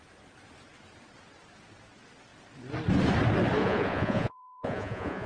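Steady rain hiss, then about three seconds in a sudden loud thunderclap from a lightning strike that keeps rumbling. A short beep tone briefly replaces the sound near the end.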